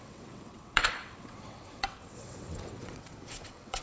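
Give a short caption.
Kitchenware clatter: a wooden spoon knocking and scraping against a plate and a steel pot as raw meatballs are pushed off the plate into the pot.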